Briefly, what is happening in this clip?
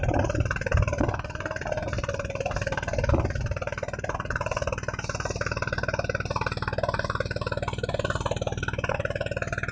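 Engine of a kelotok, a small wooden motorboat, running steadily with an even hum and a noisy wash over it.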